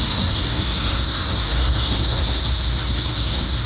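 A steady, high-pitched chorus of insects trilling without a break, over a faint low rumble.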